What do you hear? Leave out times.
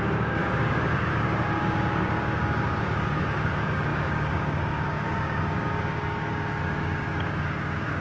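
Fendt tractors' diesel engines working under load while pulling precision maize seed drills across a field. First one tractor runs with a faint whine that sinks slightly in pitch.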